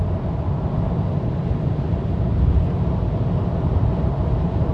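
Steady low rumble of a vehicle on the move, engine and road noise, with a faint steady hum above it.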